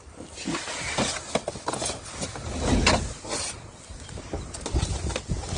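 Irregular knocks, clicks and rubbing from hands working the plastic trim of a minivan's sliding door, with a dull thump about three seconds in and a sharper knock near the end.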